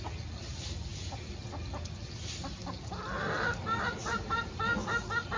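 A chicken clucking: a quick run of short notes, about five a second, starting a little past halfway through, after a few faint ticks.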